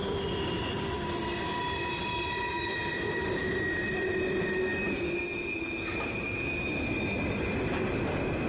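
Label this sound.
freight train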